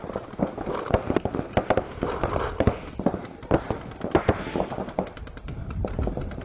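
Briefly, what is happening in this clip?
Paintball markers firing.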